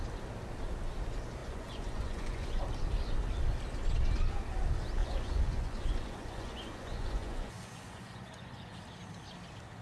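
Outdoor ambience: a fluctuating low rumble of wind on the microphone with scattered faint bird chirps. The rumble stops abruptly about seven seconds in, leaving quieter ambience with a few chirps.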